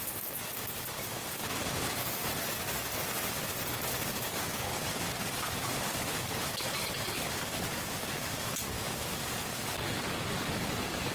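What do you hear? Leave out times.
Heavy rain falling steadily and pattering on the canvas tarp overhead, with scattered louder drips.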